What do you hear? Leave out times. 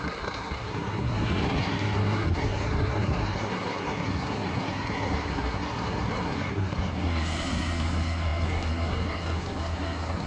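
Scania P114 tipper truck's diesel engine running steadily while the tipper body is worked hydraulically.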